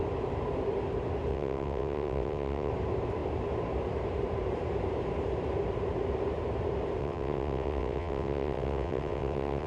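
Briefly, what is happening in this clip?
MTR SP1900 electric train heard from inside the car, running at steady speed through a tunnel: a continuous rumble of wheels and running gear with a steady hum on top, not rising or falling.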